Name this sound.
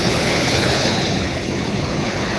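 jet airliner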